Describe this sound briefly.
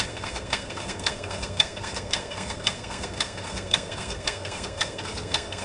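Sulzer tandem-compound steam engine running steadily, a continuous mechanical clatter with a faint hum and a few louder knocks.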